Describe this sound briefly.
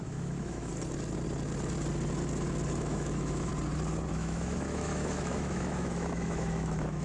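TVS NTorq 125 scooter's single-cylinder engine running as the scooter pulls away from a standstill and rides slowly along a rough lane, the engine note rising and falling slightly with the throttle.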